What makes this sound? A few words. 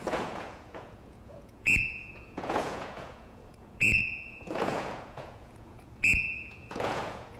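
whistle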